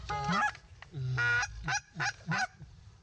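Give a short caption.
Goose flute call blown close by, imitating Canada goose honks and clucks: a run of about nine loud, short calls, some with a sharp break in pitch, to work circling geese in.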